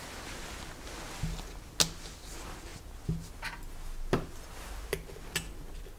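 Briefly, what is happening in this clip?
Scattered light clicks and taps, a dozen or so at irregular intervals, over a faint steady hum.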